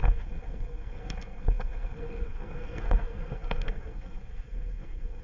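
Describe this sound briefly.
Wind rushing over the microphone and a low road rumble from a camera riding on a moving bicycle, with about ten sharp knocks scattered through.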